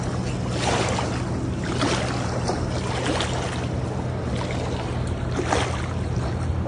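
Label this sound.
lapping waves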